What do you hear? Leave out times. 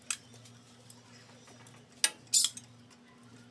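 Pieces of suadero beef fat and meat dropped into a stainless-steel pan and moved with metal tongs against the pan and an upturned steel bowl: a scattering of sharp clinks and clanks, about eight.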